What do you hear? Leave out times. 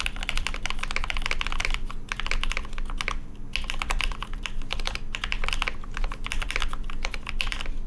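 Continuous typing on a Love TKL mechanical keyboard fitted with lubed NOS Cherry MX Vintage Black linear switches, a polypropylene plate and ePBT keycaps.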